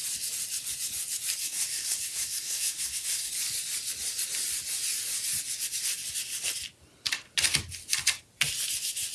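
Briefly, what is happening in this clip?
Round stencil brush scrubbing paint through a plastic stencil onto paper in rapid short strokes, a faint hissing rub.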